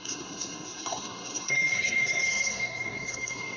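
Two chime-like tones: a short lower one about half a second in, then a higher, louder one that starts sharply and rings on, slowly fading.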